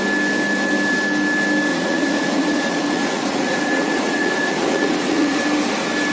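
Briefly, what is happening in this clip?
Steel bar induction hardening and tempering line running: a steady machine noise with a high, constant whine and a lower hum.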